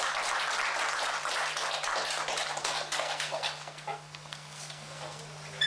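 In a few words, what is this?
applause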